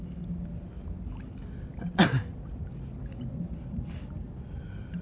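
Shallow seawater sloshing as someone wades through it, over a steady low hum. A sudden loud burst comes about two seconds in.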